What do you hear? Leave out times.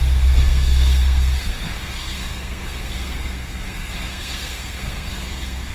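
Motorboat underway on choppy water.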